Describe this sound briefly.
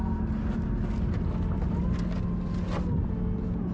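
Steady low motor hum with a droning tone that dips slightly in pitch a few times, over scattered light clicks and knocks.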